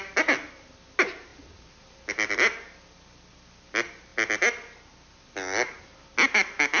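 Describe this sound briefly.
Duck call blown in short quacking bursts, phrased like talk with pauses between them.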